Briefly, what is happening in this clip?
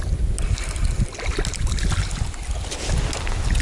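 Wind buffeting the microphone as a steady low rumble, with scattered small clicks and knocks of handling tackle.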